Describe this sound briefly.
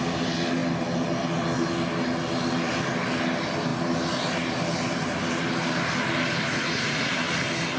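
ATR 42-500 twin turboprop, Pratt & Whitney PW127 engines with six-bladed propellers, taxiing on the ground after landing: a steady propeller drone with a low, even hum of tones.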